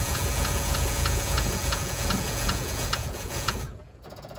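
Small-block engine of a 1985 Chevy C10 running, with a light regular tick about two to three times a second, then dying about four seconds in. It is starved of fuel: the carburetor is not getting enough fuel flow to keep it running for more than a few seconds.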